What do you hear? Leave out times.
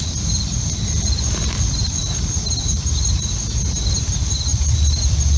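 Insects chirping.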